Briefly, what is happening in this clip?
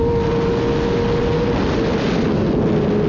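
Sportbike engine under hard throttle at speed, its pitch stepping up and dropping back with each gear change, over heavy wind rush on the microphone.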